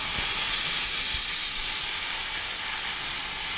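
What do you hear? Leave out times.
Steady hiss of assist gas jetting from a robot-mounted laser cutting and welding head working on metal parts.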